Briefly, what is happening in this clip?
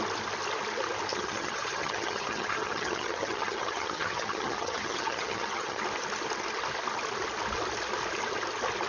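A shallow, rocky creek running over stones in small riffles: a steady rush of flowing water that stays even throughout.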